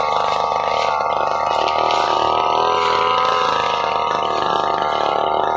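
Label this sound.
brush cutter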